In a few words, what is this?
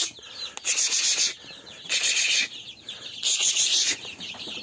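chicken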